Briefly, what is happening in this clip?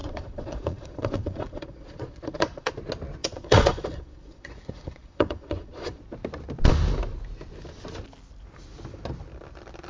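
Parts and tools being handled during a car shifter job.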